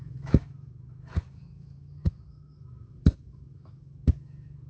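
Homemade wooden tamper, a heavy log on a wooden handle, pounding rain-dampened soil in a footing trench to compact it: six thuds at about one a second.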